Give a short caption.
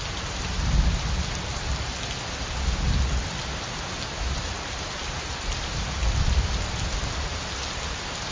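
Steady rain with several low rolls of thunder.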